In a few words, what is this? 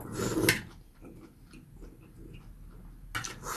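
cutlery on plate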